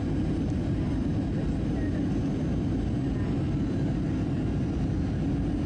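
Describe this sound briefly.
Steady cabin noise inside a Southwest Airlines Boeing 737 descending on approach: engine hum and rushing air, loud and even throughout.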